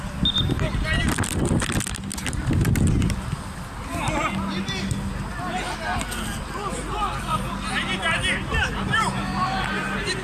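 Several people calling out and talking across an outdoor football pitch. A loud burst of noise comes about a half to two and a half seconds in, followed by scattered shouts from many voices.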